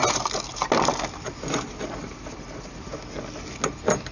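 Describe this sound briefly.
Galvanized steel flat washers clinking and jingling against one another as they are tipped out of their box and handled on a wooden bench.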